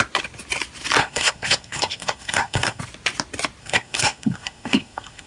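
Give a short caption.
A deck of large tarot-style cards being shuffled by hand.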